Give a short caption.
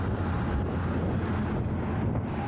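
Traffic heard from a moving vehicle: a steady low rumble with wind on the microphone.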